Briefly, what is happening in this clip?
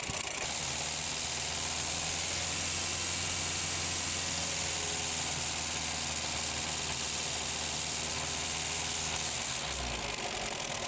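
Ford 1.3-litre four-cylinder petrol engine idling steadily under the open bonnet.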